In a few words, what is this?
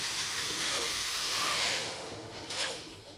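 pouring water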